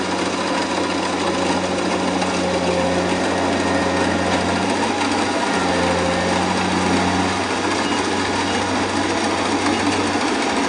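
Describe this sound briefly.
Kubota combine harvester running steadily: a low engine drone with a mechanical clatter above it. The drone dips briefly a few times.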